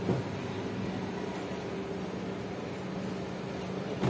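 Steady machine hum with two low steady tones. A soft knock comes just after the start and a louder thump near the end.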